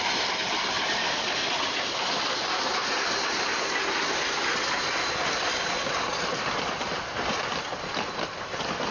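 Durango & Silverton narrow-gauge steam train going by close at hand: the K-36 steam locomotive No. 486 passes with a steady steam hiss, then its tender and passenger coaches run past, with wheels clicking over the rail joints more plainly in the second half.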